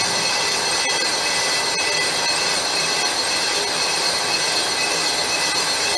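Metal lathe turning a vented cast-iron Porsche Boxster brake rotor while the cutting tool takes a light skim pass across its face: a steady metallic screech with several high tones held throughout.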